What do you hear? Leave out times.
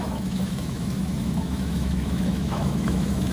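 Sliced pork frying in a wok and being stirred with a wooden spatula, over a steady low hum.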